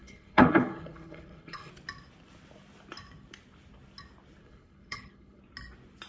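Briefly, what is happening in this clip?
Metal fork clinking and scraping against a plate, many short clicks throughout.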